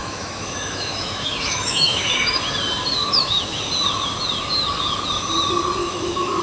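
Forest ambience: steady insect drones, with a bird singing a quick run of chirping notes from about one and a half to four and a half seconds in. A lower droning note joins near the end.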